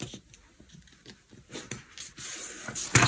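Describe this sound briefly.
A sheet of printed paper being folded by hand for origami, a corner brought in to the centre line and the crease pressed flat: light scattered ticks and rustles.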